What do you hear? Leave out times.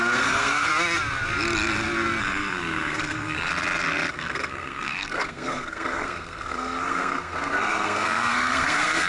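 Yamaha YZ85 two-stroke motocross engine ridden hard, its pitch rising and falling again and again as the rider works the throttle and gears.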